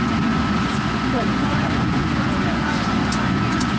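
Steady outdoor background noise of a sports ground: a low rumble with a faint steady high whine running through it, and faint distant voices.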